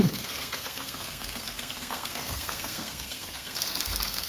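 Several Hexbug vibration-driven toy robots skittering on a hardwood floor: a fast, steady rattling patter of many small legs clicking, getting a little brighter and higher near the end.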